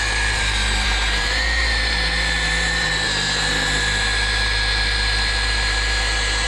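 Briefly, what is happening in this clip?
Small handheld micro polisher running steadily with a steady whine, polishing a car's painted panel to remove the haze left by 3000-grit wet sanding. Its pitch shifts slightly a few times as the pressure on the pad changes.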